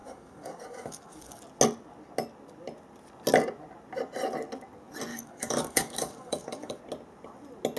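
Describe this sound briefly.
Hollow plastic cage-ball cat toy with a loose ball inside, swung on its cord and knocking against a wooden chair, giving irregular clattering clicks and knocks.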